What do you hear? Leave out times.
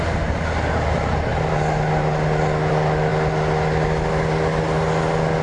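Yamaha MT-09's inline three-cylinder engine running at a steady cruise, over a constant hiss of wind and wet-road tyre spray.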